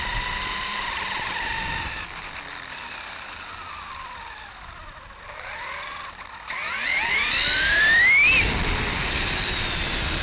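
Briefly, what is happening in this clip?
Traxxas E-Revo RC truck's Hobbywing 2200kv brushless motor and gear drive whining, its pitch rising and falling with speed, over a rumble of tyres on the asphalt, heard from a camera on the chassis.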